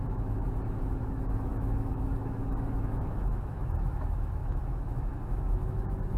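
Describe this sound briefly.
Steady engine and road noise heard from inside the cabin of a 1992 Toyota Aristo cruising on the road. The car has a 2JZ-GTE twin-turbo straight-six and an Apexi performance exhaust.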